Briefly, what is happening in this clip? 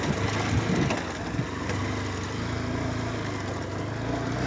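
Motorcycle engine running.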